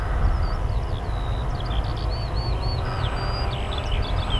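A songbird singing a run of quick chirps and whistles over a steady low rumble of wind on the microphone.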